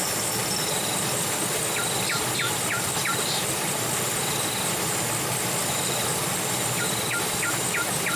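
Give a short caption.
Insects calling.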